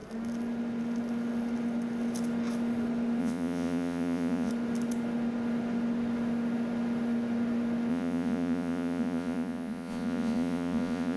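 TIG welding arc struck and held on thin pressed steel: a steady electrical hum with a hiss and a few faint ticks, dipping briefly near the end. The torch is turned right down to 20 amps, which the welder finds not quite enough for these welds.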